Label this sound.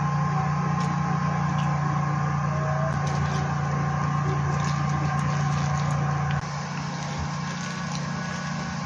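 hum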